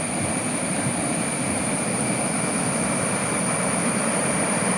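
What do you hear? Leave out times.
Swollen river rushing in a strong current over rocks and rapids, a steady rushing noise that slowly grows louder. A thin, steady high-pitched tone sits above it.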